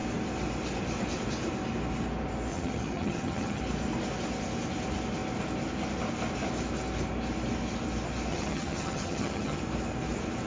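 Steady background hum and hiss with a faint constant tone, unchanging throughout.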